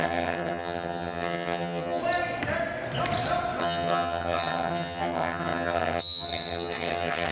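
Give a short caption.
Basketball game in a gymnasium: the ball bouncing, sneakers squeaking on the hardwood floor, and players and spectators calling out, all echoing in the hall.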